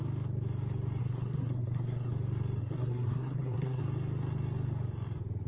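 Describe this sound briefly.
Small motorbike engine running at low speed, with its tyres clattering and scraping over the loose planks of a wooden suspension bridge.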